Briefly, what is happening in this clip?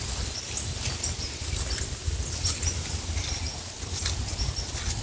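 Footsteps crunching through dry fallen leaves, with irregular crackles scattered through, over a steady low rumble on the microphone.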